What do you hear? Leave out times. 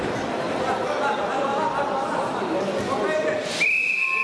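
Referee's whistle.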